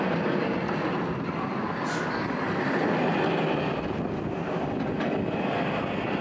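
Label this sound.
roller coaster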